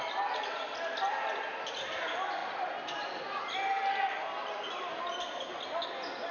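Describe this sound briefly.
Basketball being dribbled, bouncing repeatedly on a hardwood gym floor during play, over the steady chatter of a crowd in the bleachers.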